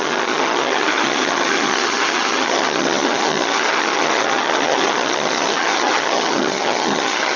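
Carpet-cleaning extraction machine's vacuum running, a steady rushing noise with a few faint clicks.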